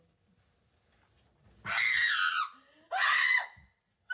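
A woman screams twice in fright, two loud, high shrieks under a second each starting about two seconds in, the first sliding down in pitch.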